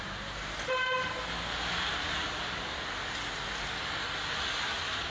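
A car horn gives one short toot about a second in, over a steady hiss of hail falling.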